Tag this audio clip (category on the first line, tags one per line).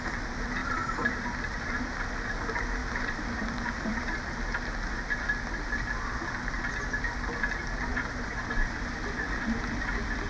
Soundscapes > Nature
artistic-intervention
Dendrophone
data-to-sound
nature
raspberry-pi
natural-soundscape
weather-data
phenological-recording
sound-installation
soundscape
alice-holt-forest
field-recording
modified-soundscape